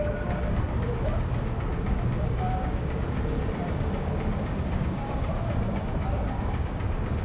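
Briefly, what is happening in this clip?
City intersection traffic with an electric tram passing.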